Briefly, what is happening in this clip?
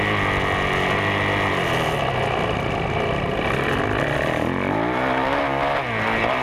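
2011 Yamaha YZ450F's single-cylinder four-stroke engine under race load, its pitch climbing and dropping again and again as the throttle is opened and rolled off through the turns.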